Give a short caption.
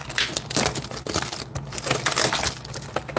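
Cardboard trading-card mini-box being handled and slid out of its box: irregular rustling and scraping of cardboard with light knocks.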